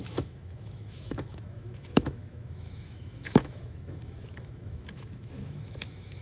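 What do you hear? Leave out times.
Vinyl LP records being flipped through in a record bin.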